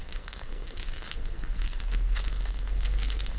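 Plastic packaging around a four-pack of white erasers crinkling in irregular crackles as fingers handle and turn it.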